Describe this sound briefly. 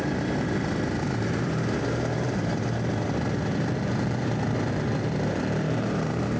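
Kawasaki Ninja RR 150 two-stroke single-cylinder engine running under way, its pitch rising and falling with the throttle.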